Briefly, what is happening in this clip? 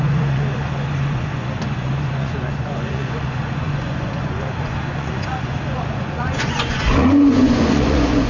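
Lamborghini Gallardo's V10 engine idling with a steady low drone.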